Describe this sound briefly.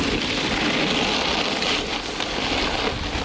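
Wind rushing over an action camera's microphone together with a snowboard's edges scraping over packed snow while riding downhill.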